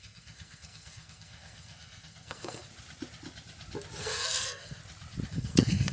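A metal pot lid pulled off a pot of steaming rice about four seconds in, with a brief hiss, then a metal ladle scraping and knocking against the pot as the pulao is stirred.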